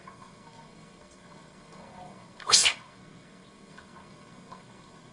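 Long-haired chihuahua sneezing once, a short sharp burst about two and a half seconds in.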